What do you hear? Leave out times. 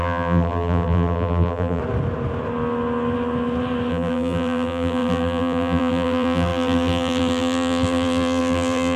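Suzuki Carry ST20 pickup's three-cylinder two-stroke engine held at high revs in a race, a steady high engine note that dips briefly a few times and picks up again, with wind rushing past.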